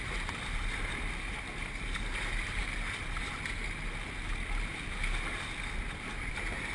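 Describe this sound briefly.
Whitewater rapids rushing and splashing over and around a kayak's bow in a steady, unbroken wash, heard through a GoPro camera's housing.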